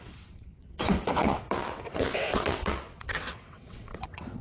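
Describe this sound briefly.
Kraft paper takeaway bag rustling and crinkling in irregular bursts as food is lifted out.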